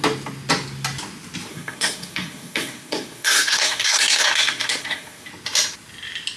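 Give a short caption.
Case panels of a Honda EM400 portable generator being fitted back on and fastened by hand: scattered clicks, taps and knocks.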